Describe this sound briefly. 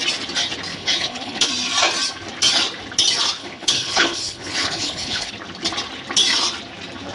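A metal spatula scraping and clinking against an aluminium kadai as a thick, wet bottle gourd and prawn curry is stirred.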